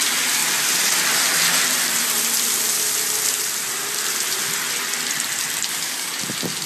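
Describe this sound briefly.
Heavy rain pouring onto a wet street, a steady loud hiss.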